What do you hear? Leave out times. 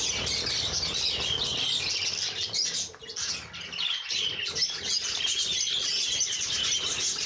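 A flock of budgerigars chattering continuously with rapid high chirps and warbles, with wings flapping as birds fly on and off a hand-held seed tray.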